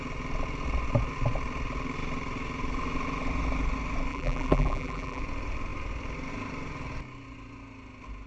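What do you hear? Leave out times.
BMW G 310 GS's single-cylinder engine running steadily under way, with scattered knocks and clicks as the bike rides over a rough lane.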